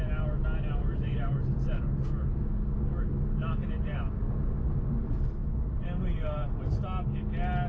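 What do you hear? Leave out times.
Steady engine and tyre drone heard inside a car's cabin while cruising at highway speed.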